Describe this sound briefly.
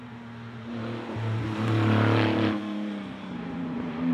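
Porsche 911 Turbo's flat-six engine accelerating hard and passing.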